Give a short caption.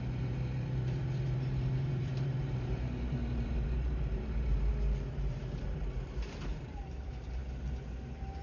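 Bus engine and drivetrain heard from inside the passenger saloon of a moving bus.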